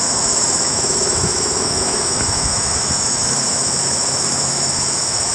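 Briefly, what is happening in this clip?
A steady, high-pitched chorus of insects such as crickets, unbroken throughout.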